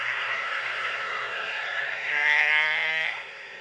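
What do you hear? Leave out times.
Twin McCulloch 5.3 cubic inch two-stroke chainsaw engines of a dual-engine vintage kart running at racing speed. The engine note climbs steadily along each straight and drops off sharply each time the throttle is lifted for a corner, several times over.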